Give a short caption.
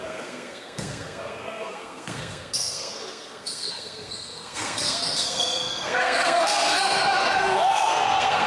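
Basketball being dribbled on a hardwood gym floor, with players' and spectators' voices shouting and echoing in the hall.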